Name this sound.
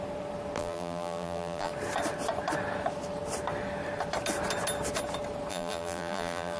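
throwout bearing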